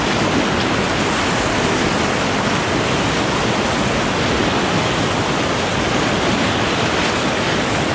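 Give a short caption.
River whitewater rapids rushing steadily and loudly, heard close up from a kayak at water level, with waves splashing against the boat.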